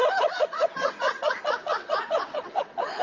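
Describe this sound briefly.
Theatre audience laughing.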